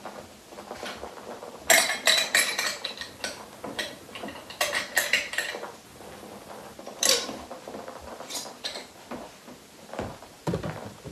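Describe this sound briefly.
Kibble rattling and clattering inside a hard plastic treat ball (Omega Paw Tricky Treat Ball) as a dog noses and rolls it across carpet.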